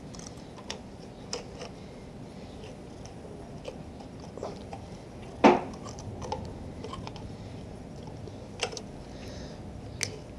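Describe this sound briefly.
Small clicks and rustles of hands working among wiring and plastic parts at the front of a sport motorcycle to refit the radiator cap.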